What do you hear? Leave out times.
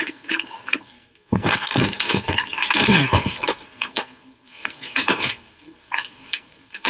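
Scattered clicks, taps and light metallic rattles of a shotgun hot stick handling a stirrup made of thick #6 solid copper, hooking it back onto a model line wire.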